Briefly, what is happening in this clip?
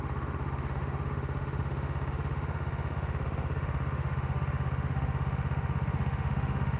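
The gas engine of a Woodland Mills HM130 Max portable bandsaw mill running steadily.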